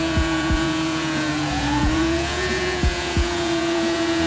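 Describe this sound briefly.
Sport motorcycle engine held at high, steady revs while the rear tire spins in a burnout.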